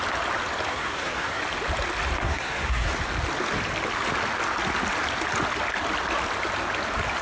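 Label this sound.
stream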